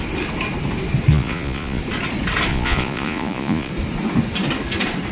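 Wooden goods wagons of a slowly moving train rolling past on the track: a steady low rumble with scattered metallic clicks and knocks from wheels and couplings, the sharpest knock about a second in.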